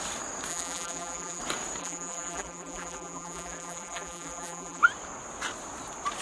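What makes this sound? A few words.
insect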